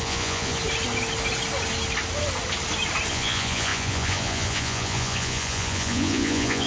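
Steady rushing splash of the grotto's small waterfall into the wishing-well pool, with scattered faint high chirps. A single held tone sounds through the first half, and a brief cluster of lower pitched notes comes near the end.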